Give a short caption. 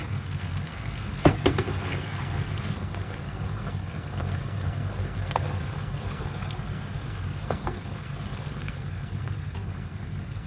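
A few faint clinks of a spoon in a small bowl of potato-starch slurry.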